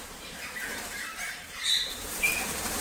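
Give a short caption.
Birds fluttering and flapping their wings in repeated irregular bursts.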